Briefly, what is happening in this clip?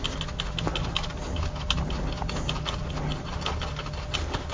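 LEGO Technic plastic gears and axles clicking as the trailer's hand crank is turned to raise its top deck.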